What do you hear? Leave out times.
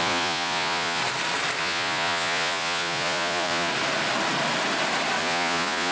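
Several model electric trains running together on a layout: a steady, even rushing whir of metal wheels on metal track and their motors.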